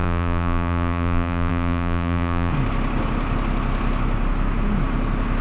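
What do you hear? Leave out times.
Engine of a truck carrying a hydraulic crane, idling steadily.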